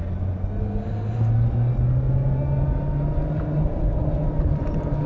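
APtrikes125 mini jeep driving, its motor note rising about half a second in as it speeds up, then holding steady over road noise.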